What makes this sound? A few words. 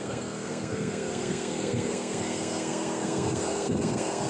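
engine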